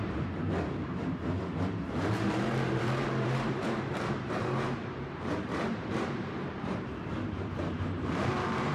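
Maximum Destruction monster truck's supercharged V8 engine revving up and down repeatedly as the truck drives the arena floor.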